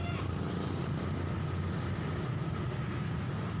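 Street traffic at an intersection: motorcycles and cars running, a steady low rumble of engines and road noise.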